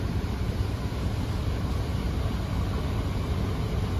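Steady low drone of large river passenger launches' diesel engines running at speed, over the rushing of wake water and wind.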